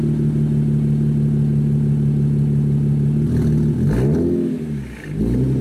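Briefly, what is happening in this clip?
A 2010 Mercedes-Benz C300's V6 engine, running through a straight-piped exhaust with the muffler and resonator deleted. It idles steadily.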